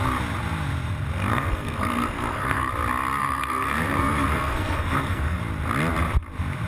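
Dirt bike engine revving up and down as it is ridden, heard from a helmet camera. About two-thirds of the way in the throttle is chopped suddenly, and it picks up again shortly after.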